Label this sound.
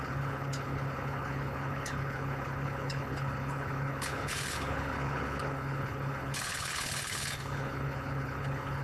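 hammer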